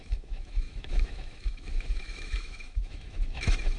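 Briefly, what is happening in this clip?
Skis scraping and hissing over packed snow on a downhill run, with wind buffeting the microphone in a low, uneven rumble.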